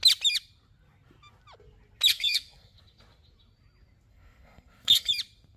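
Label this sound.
parrot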